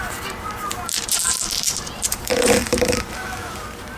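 A handful of small metal polyhedral dice shaken and rolled onto a paper-covered tabletop: about two seconds of rattling clicks, ending in a louder clatter with a brief metallic ring as they land.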